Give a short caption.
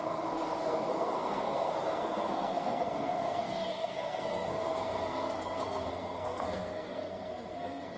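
Electric multiple unit local train sounding a loud horn as it approaches, the horn's pitch dropping as the train passes at speed.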